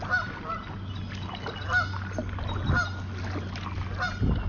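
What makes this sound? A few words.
goose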